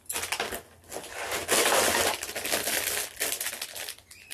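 Gold metallic foil packet crinkling as it is handled and opened by hand, in a run of uneven crackling bursts that are loudest about two seconds in.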